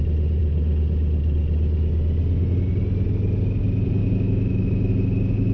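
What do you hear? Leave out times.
Nine-cylinder M-462RF radial engine of a Zlin Z-37A running loud with its propeller turning, heard from inside the cockpit.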